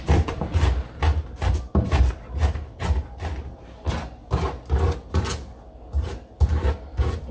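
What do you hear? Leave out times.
Kitchen knife rough-chopping onion and bell peppers on a cutting board.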